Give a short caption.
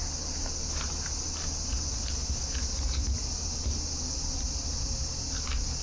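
Origami paper being folded and creased by hand, giving scattered soft crackles and small clicks as fingers press the folds flat, over a steady high-pitched hiss.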